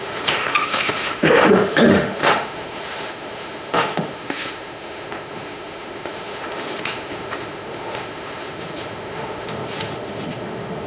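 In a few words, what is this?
paper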